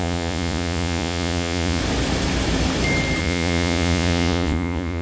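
Steady rushing and splashing of the Fountain of the Naiads' water jets, mixed with city traffic. A thin, steady high tone comes in about halfway, and the hiss drops away just before the end.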